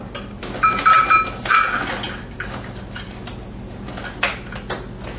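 Pecans shaken from a crinkling plastic bag into a small metal measuring cup and tipped into a mixing bowl: rustling and rattling clicks, with a few short ringing clinks about one to two seconds in.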